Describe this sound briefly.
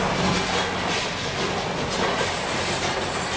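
Factory machinery running steadily with a low hum and constant metallic clattering.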